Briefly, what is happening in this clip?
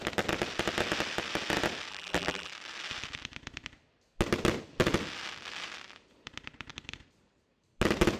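Triplex TXB099 Pyro Night 264-shot firework cake (20–38 mm tubes) firing.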